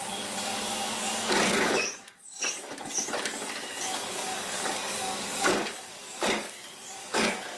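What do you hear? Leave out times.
Household electric wood chipper, its motor driven directly by a pedal-powered DC generator, running steadily with repeated sharp cracks and crunches as branches are fed in and chipped.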